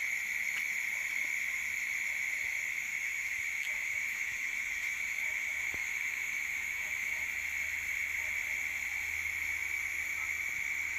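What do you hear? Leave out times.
Night insects chorusing: a steady, unbroken high-pitched trill, with a few faint clicks.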